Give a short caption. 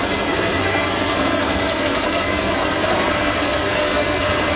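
DoAll C-4 horizontal band saw running, its blade cutting through square steel tubing.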